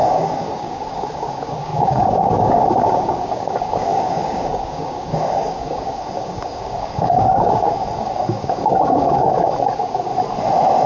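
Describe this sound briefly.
Scuba diver breathing through a regulator, recorded underwater.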